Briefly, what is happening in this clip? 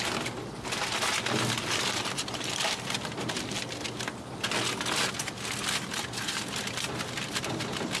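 Aluminium foil crinkling and crumpling as it is folded and pressed by hand tightly around a rack of smoked pork ribs.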